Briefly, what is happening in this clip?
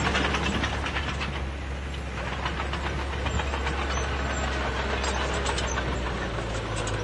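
Bulldozer's diesel engine running steadily.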